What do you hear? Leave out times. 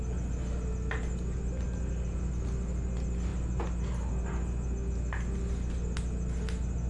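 Trading cards being handled at a table, with a few soft clicks and taps over a steady low hum and a high steady hiss.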